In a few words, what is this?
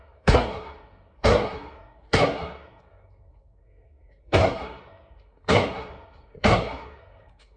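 gunshot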